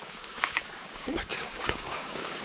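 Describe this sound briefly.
Footsteps crunching along a frosty hillside track, with scrub brushing against clothing and gear.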